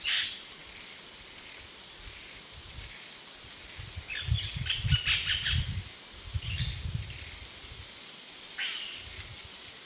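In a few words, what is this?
bird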